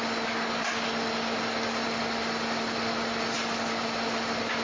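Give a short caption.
Steady electrical hum from operating-room equipment.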